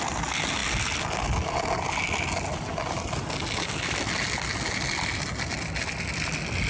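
Small plastic skateboard's wheels rolling steadily over rough asphalt, a continuous rolling noise.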